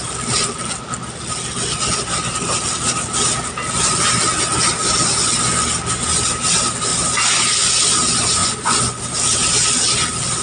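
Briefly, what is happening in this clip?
Hands stuffing chopped tomato, onion and ginger into a raw squid body: soft, irregular rustling and scraping of the wet filling being handled and pushed in, over a faint steady hum.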